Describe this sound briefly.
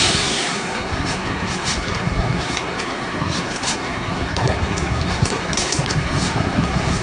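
Cardboard phone box and the phone inside it being handled.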